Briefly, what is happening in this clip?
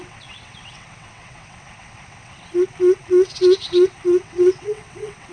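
Coucal hooting.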